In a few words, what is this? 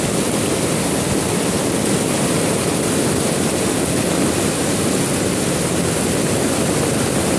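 rain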